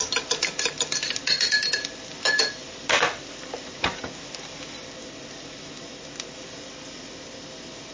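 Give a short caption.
Chopsticks beating a raw egg in a ceramic bowl, a fast run of clinking taps.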